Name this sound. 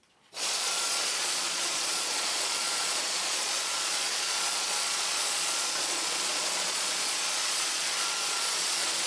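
vacuum cleaner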